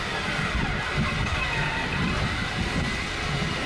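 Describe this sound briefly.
Steady low rumble of a fishing boat's engine running, with a faint steady high whine over it.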